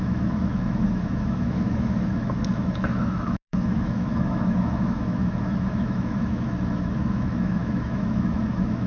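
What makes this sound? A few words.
ceiling fan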